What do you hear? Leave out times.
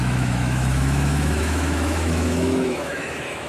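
A diesel truck loaded with oil palm fruit bunches pulls through deep mud.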